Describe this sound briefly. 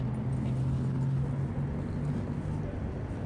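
Downtown street traffic.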